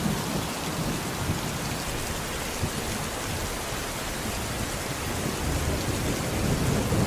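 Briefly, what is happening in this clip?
Steady rain falling on a puddle and leaves, an even hiss throughout.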